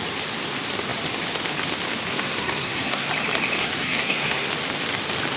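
Rain falling onto floodwater: a steady, even hiss of drops hitting the water surface.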